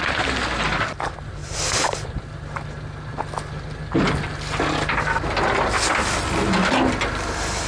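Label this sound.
rocks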